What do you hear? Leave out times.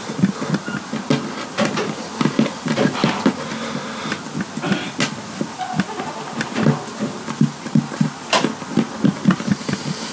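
Hands kneading and pressing play dough flat on a wooden tabletop: soft, irregular thumps and pats, with a few sharper taps.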